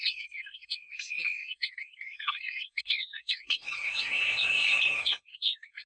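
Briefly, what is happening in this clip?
Crested partridge (Rollulus rouloul) calling.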